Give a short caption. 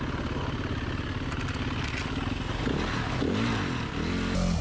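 Four-stroke dirt bike engine running as it is ridden over a rough trail.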